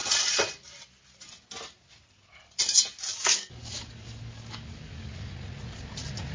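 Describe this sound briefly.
Angle grinder with an abrasive cut-off disc cutting through square steel tube in several passes. Its motor whine sags as the disc bites.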